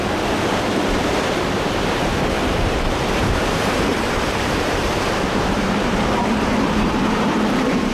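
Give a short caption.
Steady rush of breaking surf and churned wake water in a rough ocean inlet.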